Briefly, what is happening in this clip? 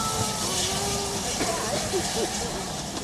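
Steam locomotive, LMS Stanier 8F 2-8-0 No. 48305, moving slowly past at close range with loud steam hiss and a run of knocks and clanks from its wheels and motion.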